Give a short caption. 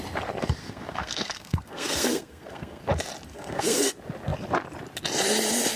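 Buldak fire noodles being slurped and chewed close to the microphone: three slurps.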